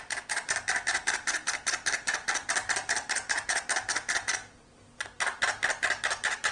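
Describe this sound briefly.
A needle rapidly poking holes in three layers of aluminium foil stretched over a glass hookah bowl.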